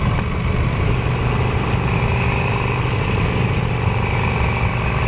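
Custom chopper motorcycle engine running steadily at idle, with no revving.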